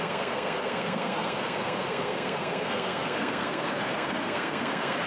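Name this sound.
flowing water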